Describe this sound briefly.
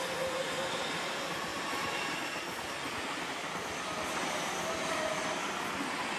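Seibu 30000 series electric train running past at close range: a loud, dense rumble of wheels on rail with a few thin squealing tones.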